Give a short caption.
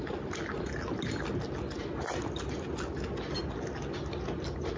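Close-miked eating by hand: chewing and wet smacks as fingers work through goat offal curry and rice, with scattered sharp clicks over a steady low hum.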